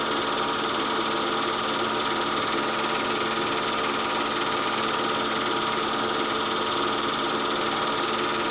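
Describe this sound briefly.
Film projector running with a steady mechanical whir and clatter that holds the same pitch throughout.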